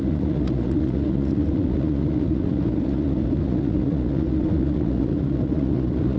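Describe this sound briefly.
Steady cabin drone of a Boeing 737-800 in cruise, heard from a window seat beside the wing: the rush of airflow and the CFM56 turbofans merge into an even low rumble with a steady hum.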